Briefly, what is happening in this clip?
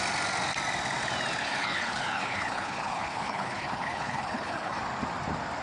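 Align T-REX 450 Sport electric RC helicopter on the ground with its motor and main rotor spooling down.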